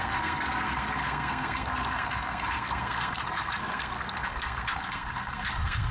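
Cleaner flushing through a transmission's cooler lines: a steady hiss with liquid spluttering and dripping out, slowly weakening.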